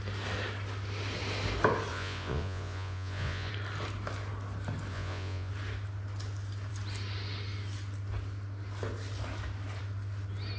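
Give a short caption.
A boning knife cutting meat on a cutting board.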